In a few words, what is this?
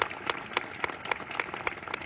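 applause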